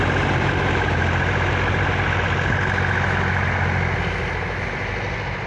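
Iseki SIAL 21 mini tractor's diesel engine running steadily as the tractor moves off with its front loader, growing gradually fainter. A steady high whine over the engine note fades out about halfway through.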